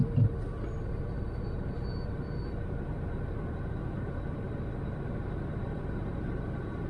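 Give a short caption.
A 2006 Ford Focus with a 100 bhp petrol engine being driven: a steady engine and road rumble.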